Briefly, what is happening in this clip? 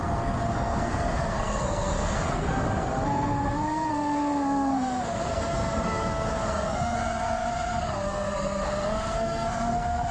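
FPV quadcopter's motors and propellers whining loudly.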